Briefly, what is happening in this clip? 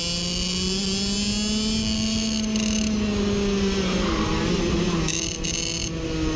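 IAME X30 Super 175 cc two-stroke shifter kart engine racing flat out. Its note climbs and falls again and again as it changes gear and slows for corners, with brief cuts in the sound.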